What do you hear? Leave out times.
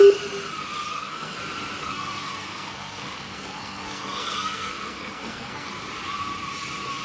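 Slot cars' small electric motors whining around the track, the pitch rising and falling as they speed up and slow down.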